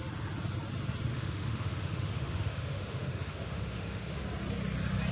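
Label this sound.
engine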